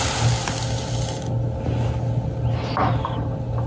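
Ground flax seed poured from a glass cup into a plastic tub of oats, a soft hiss for about the first second and a half, followed by two light clicks near the end.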